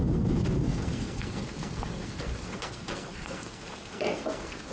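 Close, muffled chewing of a bite of leipäjuusto (Finnish bread cheese), loud at first and fading over about two seconds, picked up by a clip-on shirt microphone. About four seconds in, a brief knock as the glass coffee cup and fork are set down.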